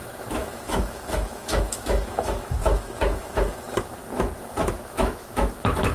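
Light knocks and clicks of kitchen utensils at work, about two to three a second, with a quick run of louder ones near the end.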